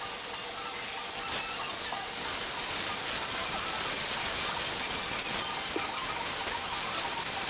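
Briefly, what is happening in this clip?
Water spraying from a salon shampoo-bowl hand sprayer onto wet hair and into the basin: a steady rushing hiss with a few faint clicks, as cold water rinses conditioner out of freshly coloured hair.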